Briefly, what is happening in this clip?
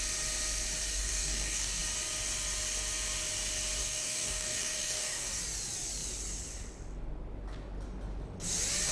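Dental handpiece with a round bur running as it cuts the access opening into a model primary molar for a pulpotomy: a steady whine over a loud hiss.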